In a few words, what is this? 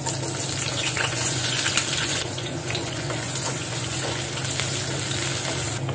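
frying onions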